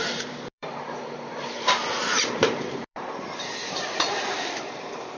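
Makita 12V cordless drill boring into wood in short runs, a high hissing whirr, with a few sharp knocks of wood in between. The sound breaks off abruptly twice.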